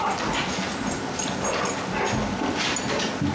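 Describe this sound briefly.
Dogs whimpering in short, scattered sounds while tussling over a ball.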